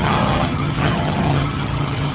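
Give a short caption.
Wood chipper's 14 hp petrol engine running steadily at speed.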